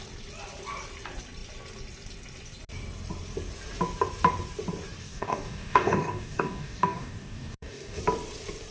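Onions frying in desi ghee in a clay handi, with a steady sizzle, stirred with a wooden spoon. The spoon knocks and scrapes irregularly against the clay pot from about three and a half seconds in.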